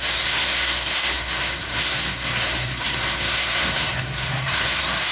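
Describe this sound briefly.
Clear plastic bag wrapping crinkling and rustling as it is handled and pulled off a loudspeaker cabinet, unevenly, with many short swells.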